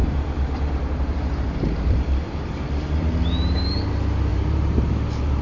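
John Deere 670G motor grader's diesel engine running steadily under load, its pitch rising a little in the middle, while the lowered blade works over loose gravel. A short high rising whistle sounds about three and a half seconds in.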